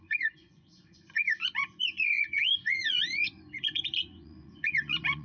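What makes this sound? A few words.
magpie-robin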